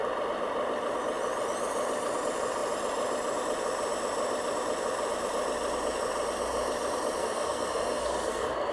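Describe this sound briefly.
Remote-control three-axle dump truck running with a steady, dense engine-like noise.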